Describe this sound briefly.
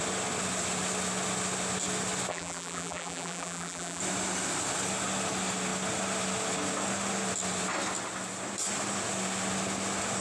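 Caterpillar 330B hydraulic excavator's diesel engine running steadily with a constant hum as its demolition grapple works on a brick wall.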